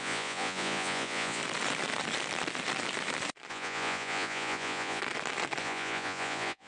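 Steady rain falling, an even hiss of drops, broken by two brief dropouts about halfway through and near the end.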